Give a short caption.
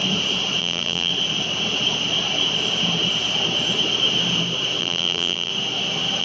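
Double twist copper wire bunching machine running at speed: a steady, high-pitched whirring hiss.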